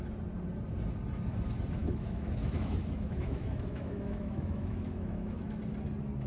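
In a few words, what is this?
bus engine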